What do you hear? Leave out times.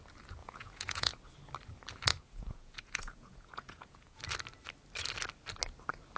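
A domestic cat chewing dry kibble right at the microphone: irregular crisp crunches.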